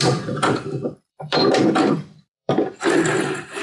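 A sewing machine's stitching stops right at the start. It is followed by a few short bursts of clicks, knocks and rustling as hands work the machine and the fabric, with near-silent gaps between them.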